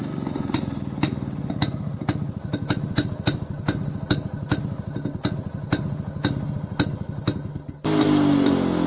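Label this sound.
motorcycle engine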